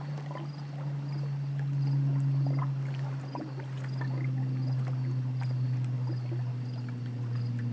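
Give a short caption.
Motorboat engine droning steadily, its pitch sinking slowly.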